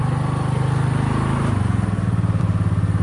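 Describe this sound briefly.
Small motor scooter engine running as the scooter rides up and slows to a stop, getting louder as it nears.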